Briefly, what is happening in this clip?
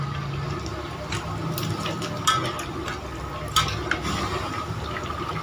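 Chicken pieces deep-frying in hot oil in a wok, the oil sizzling steadily. Several sharp metal clinks come from the spatula and wire strainer against the wok as the fried pieces are lifted out.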